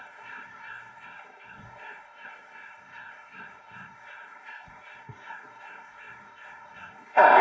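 Locomotive air horn starting abruptly and loudly near the end, a steady chord of several tones, sounding for the grade crossing. Before it there is only a faint hum with a few thin, steady high tones.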